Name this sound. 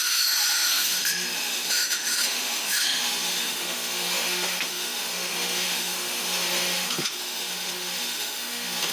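tile saw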